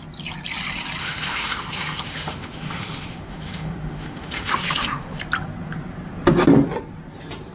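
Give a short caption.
Rust remover poured from a plastic jug into a shallow plastic paint tray, liquid trickling and splashing into the pool.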